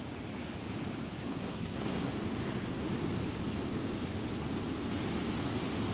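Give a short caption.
Sea surf breaking on a rocky shore, with foaming water rushing and draining through the gaps between the rocks as a steady rush. Wind buffets the microphone.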